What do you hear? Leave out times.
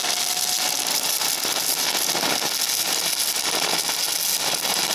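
DC stick welding arc on aluminum, the electrode burning with a steady, dense crackle and sputter.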